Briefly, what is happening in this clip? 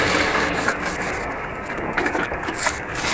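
Plastic packaging crinkling and rustling as it is handled, broken by irregular knocks and bumps as a boxed printer and its bagged accessories are moved about.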